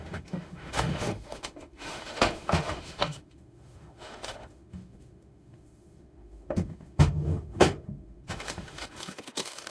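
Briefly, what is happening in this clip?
Flat-pack cardboard box and its packaging being handled and opened: irregular rustling, with scattered sharp clicks, taps and knocks of the box and its parts coming in short bursts.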